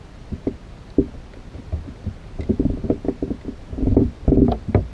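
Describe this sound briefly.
Irregular dull knocks and taps heard underwater through a GoPro housing inside a pinfish trap.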